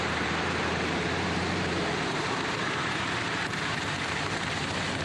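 A vehicle driving in rain: a steady hiss of rain and wet road, with a low engine hum that drops away a little over one and a half seconds in.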